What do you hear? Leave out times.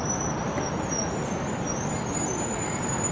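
Street traffic: a steady rumble of passing road vehicles.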